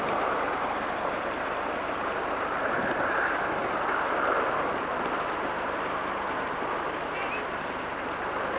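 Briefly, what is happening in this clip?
A steady rushing noise that swells briefly a few times.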